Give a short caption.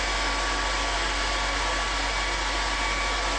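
Hand-held hot-air blower running steadily with a faint whine, drying a test dab of tinted paint resin.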